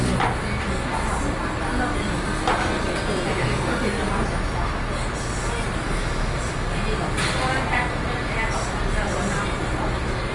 Beitou, Taipei - In the restaurant
In the restaurant, Sony PCM D50 + Soundman OKM II